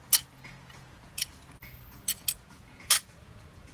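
A metal fork and knife clinking against a ceramic plate while food is mixed on it: about five sharp clinks spread across the few seconds.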